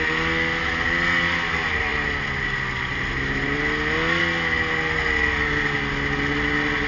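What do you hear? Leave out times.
Snowmobile engine heard from on board the moving sled, its pitch rising and falling with the throttle.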